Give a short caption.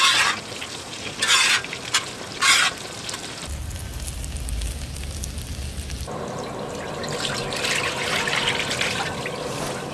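Oyster pancakes sizzling as they fry on a cast-iron pot-lid griddle.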